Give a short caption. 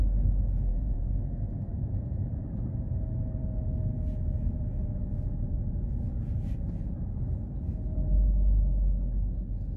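Car driving, heard from inside the cabin: a steady low rumble of engine and tyres, with a faint engine note that rises and falls as the car speeds up and slows down.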